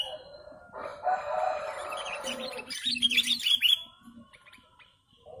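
Sooty-headed bulbuls (kutilang) calling: busy chattering calls, a quick run of sharp falling chirps about three seconds in, then one long steady whistled note starting near the end.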